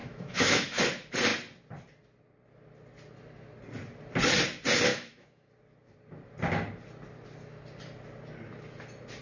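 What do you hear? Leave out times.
Tools and metal hardware knocking and clattering in short groups of two to four sharp strikes, with a few single knocks later, over a steady low hum.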